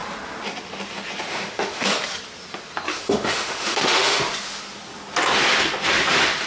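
Felt flooring underlay being cut with a knife and handled: dry scraping and rustling swishes of the sheet. The loudest comes about three and a half seconds in, and a run of them follows near the end.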